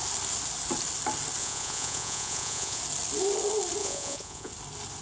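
Marinated soya chunks sizzling in shallow oil in a nonstick frying pan while being stirred with a spatula, with a couple of short knocks of the spatula against the pan. The sizzle drops noticeably quieter about four and a half seconds in.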